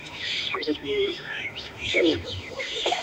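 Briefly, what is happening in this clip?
A flock of small birds chirping and tweeting together in quick, overlapping bursts.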